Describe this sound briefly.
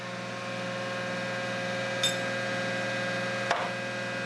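A 1943 metal planer running, its table travelling back and forth while it planes a cast-iron straight edge.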